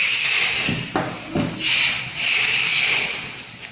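Fiber stripper and hands working on an optical fiber to strip its coating: several scraping, rubbing strokes, with two small clicks a second and one and a half seconds in.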